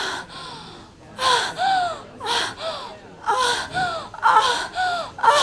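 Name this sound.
woman's voice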